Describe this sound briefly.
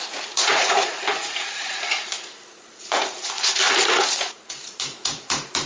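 Kitchen utensil and bowl handling: clinking and scraping.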